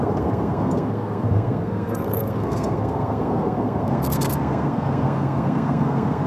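Steady engine and tyre noise of a moving vehicle, heard from inside the cabin, with a few brief high clicks. The low hum changes tone about three and a half seconds in.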